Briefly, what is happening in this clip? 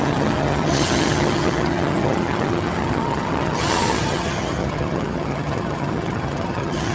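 Class 31 diesel locomotive running light engine, its English Electric V12 diesel getting louder as it comes closer and passes.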